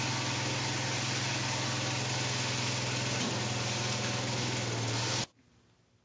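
Garden tractor engine running steadily under hydraulic load, powering the front-end loader cylinder of a homemade log splitter as it pushes a log onto the wedge. The sound cuts off suddenly about a second before the end.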